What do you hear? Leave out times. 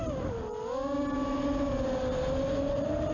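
Vortex 180 racing quadcopter's motors whining, heard from on board over the rush of wind.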